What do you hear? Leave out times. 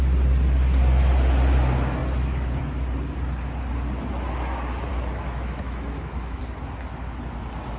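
Vehicle noise.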